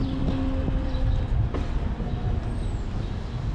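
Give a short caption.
Wind rumbling on the microphone of a moving bicycle.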